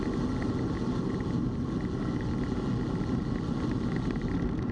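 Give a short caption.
Steady, unbroken drone of a moving vehicle under way, with a rush of wind noise over it.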